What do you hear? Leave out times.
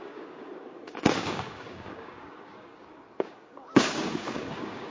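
Aerial firework shells bursting overhead.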